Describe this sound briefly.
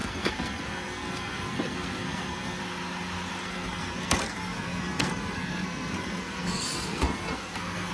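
Diesel engine of a Mack MRU rear-loader garbage truck pulling up.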